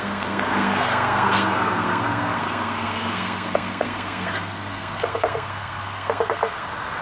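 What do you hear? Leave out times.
Machine-shop room tone.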